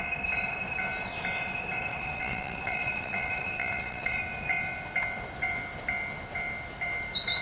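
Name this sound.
railway bell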